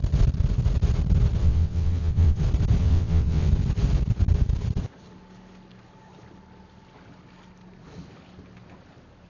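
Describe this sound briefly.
Wind buffeting the microphone over the drone of a boat engine running at speed, with water rushing past the hull.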